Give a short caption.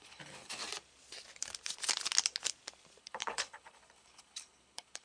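Foil trading-card booster pack crinkling and crackling as it is handled.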